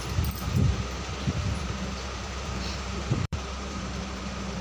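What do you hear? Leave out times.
Steady mechanical hum with a low drone, like a room fan or cooler running.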